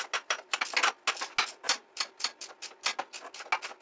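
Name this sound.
hand tools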